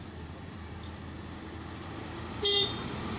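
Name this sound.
vehicle horn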